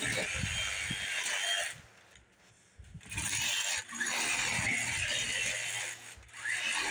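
Yellow-handled hand tool cutting through a fallen branch: a continuous scraping noise with scattered knocks, which stops for about a second and a half near the middle and again briefly near the end.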